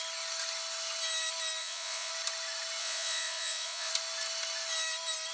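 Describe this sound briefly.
Laguna Fusion 3 table saw running at a steady pitch while ripping a board into strips.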